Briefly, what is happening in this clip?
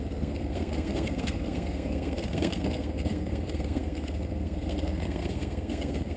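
A vehicle engine running while driving, its pitch wandering up and down over a heavy low rumble of wind and road noise, with a crunching texture from the surface underneath.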